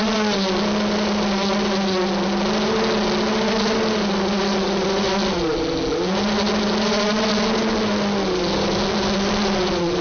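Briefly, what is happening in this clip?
Small multirotor racing drone's brushless motors and propellers buzzing at a steady high pitch in flight.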